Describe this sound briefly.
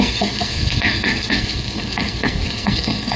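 Wooden spatula tapping and scraping against a nonstick frying pan, stir-frying rice and egg for fried rice, in frequent sharp clicks over a faint steady sizzle.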